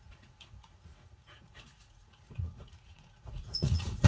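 Puppy playing with a ball toy on the floor: faint scattered taps and scuffles, a single thump a little past halfway, then louder knocks and scrabbling near the end.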